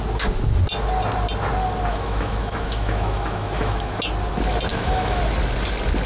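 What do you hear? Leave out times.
Crisp fried winged bean fritters tipped from a perforated metal ladle into a woven basket.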